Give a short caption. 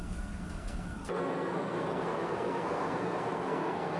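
A car ferry's machinery running.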